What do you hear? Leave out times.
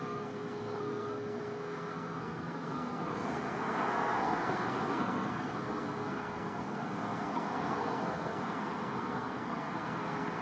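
Snowblower loaders clearing a street: heavy diesel engines running steadily under a constant whine.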